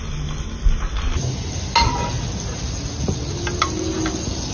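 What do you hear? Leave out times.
Egg-battered sandwiches sizzling in butter on a hot flat-top griddle, the sizzle growing louder as they cook. A few sharp clicks come from the metal spatula against the steel plate.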